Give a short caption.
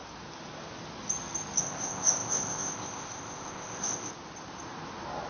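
Black redstart nestlings begging: a steady stream of rapid, high-pitched repeated calls that starts suddenly as the adult arrives with food.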